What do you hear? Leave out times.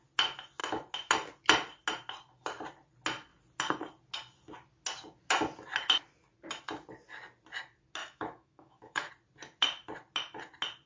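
Metal teaspoon clinking and scraping against a ceramic mug as chocolate mug-cake ingredients are stirred, in quick irregular strokes.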